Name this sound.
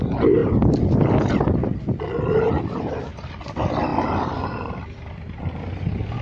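dog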